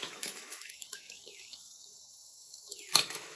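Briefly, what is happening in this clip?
Wooden toy engines and carriages clacking and knocking against each other and the wooden track as they are handled, in irregular sharp clicks.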